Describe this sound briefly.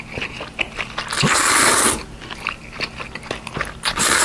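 Close-miked eating of beef gukbap with thin noodles.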